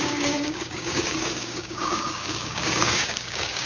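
Clear plastic bag crinkling irregularly as a glass wax warmer is pulled out of it.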